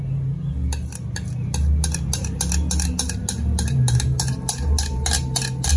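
A metal spoon tapping and scraping beaten egg out of a bowl into a pot: a quick run of sharp clicks, about four a second, starting a second or two in and stopping near the end, over a low steady rumble.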